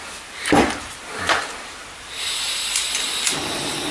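A one-pound propane bottle with a camp stove on top is set down on a workbench with a sharp knock about a second in, then a lighter knock. A faint steady hiss starts about halfway, and two light clicks come near the end.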